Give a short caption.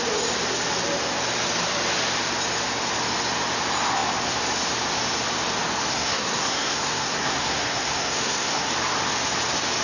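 Steady, loud hiss of workshop noise.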